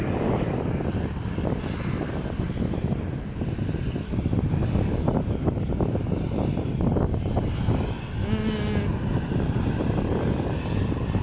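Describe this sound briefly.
Airliner jet engines running on the airfield, mixed with strong wind buffeting the microphone, which gives an uneven, gusting rumble throughout.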